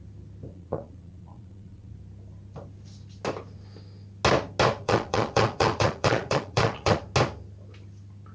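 A few single sharp knocks, then a quick run of about a dozen hard knocks, roughly four a second, for about three seconds: something hard rapped repeatedly on a kitchen worktop. A steady low electrical hum runs underneath.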